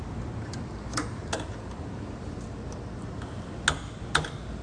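Hand tool striking a steel mounting tab behind the front bumper to knock it back out of the way: a couple of light taps, then sharp metal-on-metal blows about two a second starting near the end.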